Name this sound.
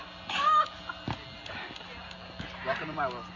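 shouting voices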